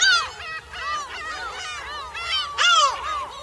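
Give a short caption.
King penguin colony calling: many birds trumpeting at once in overlapping, warbling calls, with a few louder calls standing out.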